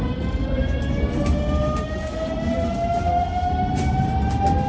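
Electric train pulling away, its traction motors giving a whine that rises steadily in pitch as it accelerates and levels off near the end, over a low running rumble.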